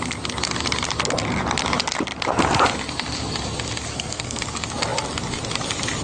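Aerosol spray can of green primer hissing steadily as it is swept over the miniatures, mixed with sharp crackling and rustling noise. The hiss cuts off right at the end.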